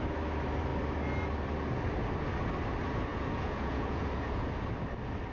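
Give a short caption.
Car running on a climbing mountain road: steady engine hum mixed with tyre and road noise.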